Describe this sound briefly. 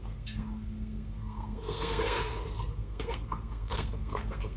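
Close-miked chewing and slurping of khanom jeen rice noodles in spicy papaya salad, with wet crunching of fresh vegetables and raw shrimp, made up of many small clicks and crackles.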